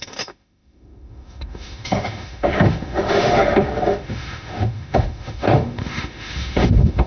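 Metal clanks and scraping as a long steel pry bar levers against a car's lower control arm at the ball joint. The knocks are irregular, the loudest about five and a half seconds in, with grinding and rubbing between them.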